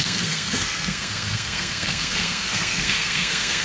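Meat frying in its juices in a small camping pot on a portable gas canister stove: a steady sizzling hiss over a low rumble.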